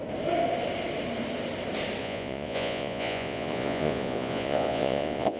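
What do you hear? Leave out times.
Ice hockey play at an indoor rink.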